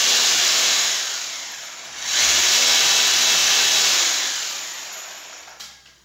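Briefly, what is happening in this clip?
Corded electric drill boring a hole into a wall.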